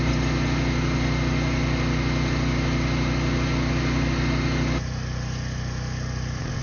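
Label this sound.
generator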